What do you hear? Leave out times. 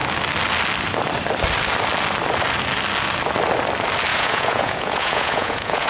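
Fireworks going off.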